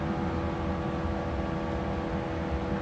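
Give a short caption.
117 series electric train running at steady speed, heard from inside the passenger car: a steady whine from its traction motors and gears over the rumble of wheels on rail, with a few brief knocks.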